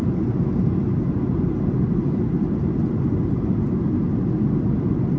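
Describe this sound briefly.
Steady low rumble inside a Boeing 737 airliner cabin, from the engines and the airflow, with a faint steady whine riding above it.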